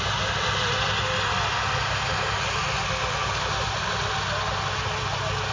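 Tractor engine running steadily while it pulls a wheat-harvesting machine that blows chaff into a trailer: a continuous low engine drone under an even mechanical rush.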